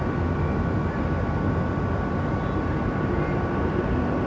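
Steady low rumble of outdoor background noise, with two faint steady high-pitched tones running through it.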